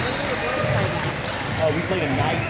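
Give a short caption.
A basketball bouncing on a hardwood gym floor during play, with sneakers squeaking now and then and voices of players and spectators in a large gym.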